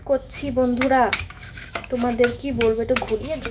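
Steel serving spoon clinking and scraping against the dishes while curry is being served, with a few sharp clinks. A voice talks underneath.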